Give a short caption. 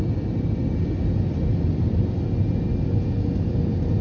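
Jet airliner cabin noise heard from a window seat over the wing while descending to land.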